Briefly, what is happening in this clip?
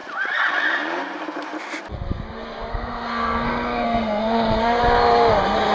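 Rally car engines revving, the pitch rising and falling again and again.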